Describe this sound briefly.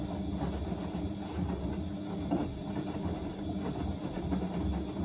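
Siemens Extraklasse XL110A front-loading washing machine tumbling laundry in its wet drum during the easy-care 40° main wash.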